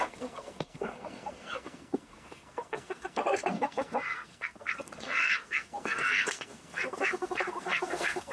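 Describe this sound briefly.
A mixed flock of chickens and ducks calling while feeding.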